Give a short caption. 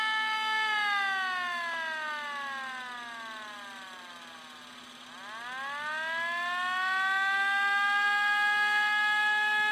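Fire truck siren wailing on one steady pitch.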